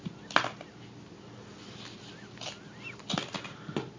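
Hollow plastic ball-pit balls clicking and knocking together as a baby handles them: a few light taps, the sharpest about half a second in and a quick cluster near the end.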